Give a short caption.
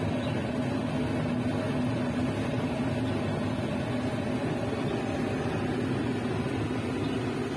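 A steady mechanical hum with a low rushing noise underneath, like a running fan or motor, holding an even level throughout.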